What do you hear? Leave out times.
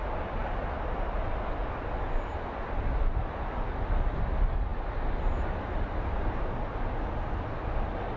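Airliner jet engine noise: a loud, steady rush with a deep rumble.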